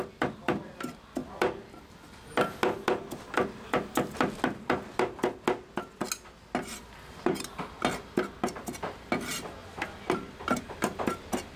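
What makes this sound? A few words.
cleaver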